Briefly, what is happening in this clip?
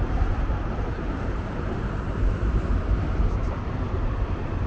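Tour boat's engine running steadily, a continuous low drone under a hiss of broad noise.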